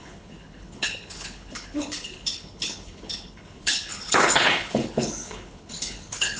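Metal forks clinking and scraping against ceramic dinner plates in a run of short sharp clinks, with a brief louder rush of noise about four and a half seconds in.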